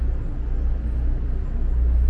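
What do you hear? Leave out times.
Interior running noise of a 500 series Shinkansen bullet train at a vestibule door: a steady low rumble with an even hiss above it.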